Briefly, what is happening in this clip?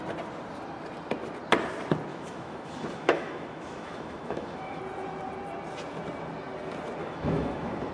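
Plastic engine-bay cowl trim and covers being handled and clipped into place: a string of scattered clicks, knocks and scraping rubs.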